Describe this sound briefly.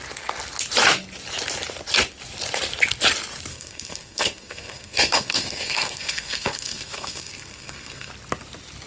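A large mass of soft pastel slime being kneaded, stretched and pressed by hand, giving irregular sticky crackles and pops.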